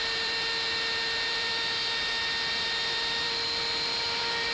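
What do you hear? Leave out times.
Wood router running at full speed with a steady high whine while its bit cuts curved grooves into a wooden board.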